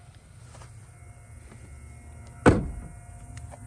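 A van's front passenger door shutting, one heavy thud about two and a half seconds in, over a low steady rumble.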